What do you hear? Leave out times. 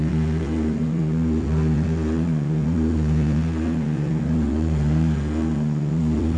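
Turboprop airliner's engine and propeller running at takeoff power, heard from inside the cabin.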